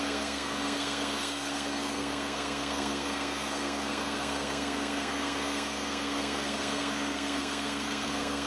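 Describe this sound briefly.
Twin-turbine AgustaWestland A109 helicopter running on the ground with its rotor turning: a steady, loud turbine and rotor rush over a constant low hum that does not change.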